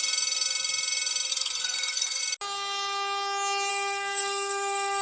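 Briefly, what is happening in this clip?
Train horn blowing in long held blasts.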